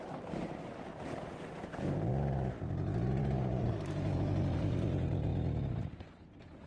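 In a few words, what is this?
chainsaw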